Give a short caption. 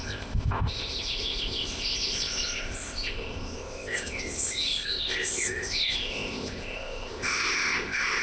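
Wild birds singing and calling, with many short chirps and whistled phrases, over a steady low rumble.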